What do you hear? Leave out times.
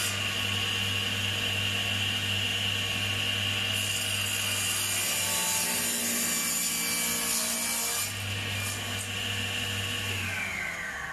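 Table saw running with its blade tilted to 9 degrees, bevel-cutting the edges of a narrow piece of timber on a crosscut sled: a steady motor hum and whine, with four bursts of blade cutting through wood, the last the longest.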